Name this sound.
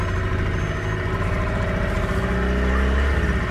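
outboard motor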